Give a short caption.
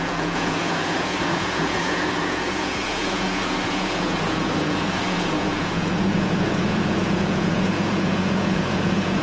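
Kenwood stand mixer's glass blender attachment switched on and running steadily, pureeing chunks of overripe banana.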